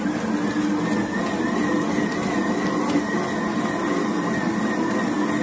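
Electric stand mixer running steadily, its dough hook kneading a stiff bread dough in a steel bowl: an even motor hum with a high whine over it.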